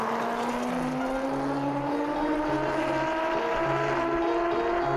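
Electric hub motor of a converted 1999 Cobra 50 kids' dirt bike whining as the bike passes close and accelerates away. A rush of noise as it goes by near the start, then the whine's pitch rises steadily.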